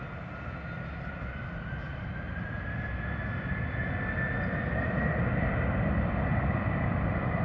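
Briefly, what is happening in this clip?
Airbus A330-300's twin Pratt & Whitney PW4000-series turbofans spooling up to takeoff thrust.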